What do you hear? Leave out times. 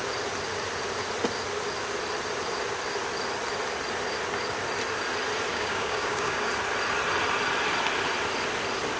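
Honeybees humming steadily around an open hive.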